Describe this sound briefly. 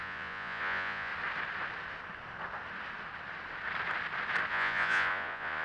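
Steady rush of wind and tyre-on-asphalt noise heard from a camera riding on a moving road bicycle.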